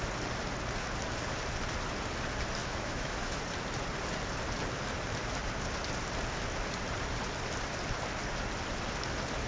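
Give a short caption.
Steady rain falling, an even hiss without let-up.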